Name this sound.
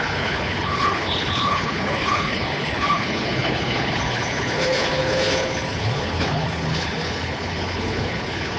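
traffic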